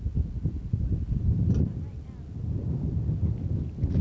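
Wind buffeting the camcorder microphone, an uneven gusty low rumble, with one sharp knock just under two seconds in.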